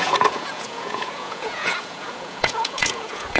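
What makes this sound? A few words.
wood chisel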